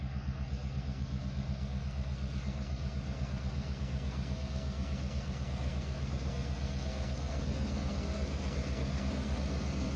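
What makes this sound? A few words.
diesel locomotive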